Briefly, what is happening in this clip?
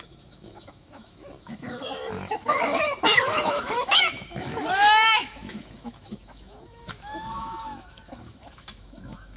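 Pigs calling.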